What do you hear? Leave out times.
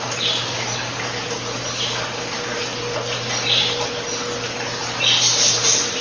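A comb drawn through the curly hair of a hairpiece, about five soft, brief swishes, over a steady low hum and hiss.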